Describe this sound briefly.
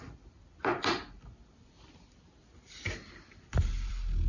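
Sharp clicks and taps from keys being pressed on a CNC controller's keypad.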